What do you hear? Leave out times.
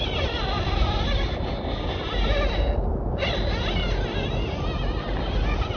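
Radio-controlled rock crawler's electric motor and gears whining as it creeps over granite rock, the whine wavering up and down in pitch with the throttle. A steady low rumble runs underneath.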